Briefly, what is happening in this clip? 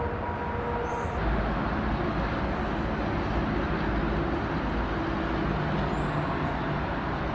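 Steady rumble of road traffic, with low engine hum that shifts as vehicles pass, and a few brief high bird chirps now and then.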